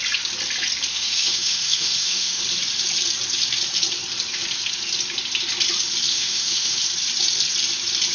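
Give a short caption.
Kitchen tap running steadily into a stainless-steel sink, starting suddenly and staying even throughout.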